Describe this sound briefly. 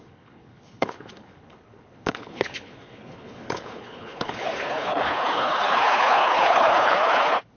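Tennis rally on a hard court.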